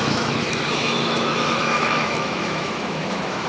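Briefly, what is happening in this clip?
Road traffic: a steady noise of passing cars and motorcycles, with a held engine hum.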